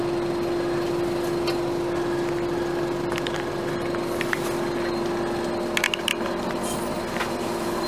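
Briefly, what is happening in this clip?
1996 NovaBUS RTS transit bus heard from on board.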